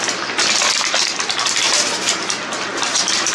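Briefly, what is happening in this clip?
A sheet of paper shaken and flapped by hand, rustling and crinkling in quick irregular bursts.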